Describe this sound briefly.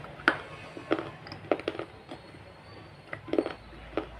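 A person eating close to the microphone, chewing with the mouth open, with irregular sharp wet smacks and clicks.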